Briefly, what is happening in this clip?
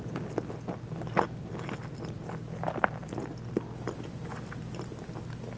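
Close-miked chewing of seared bonito (katsuo no tataki) with sliced green onions: soft wet mouth sounds and smacks with scattered sharper clicks.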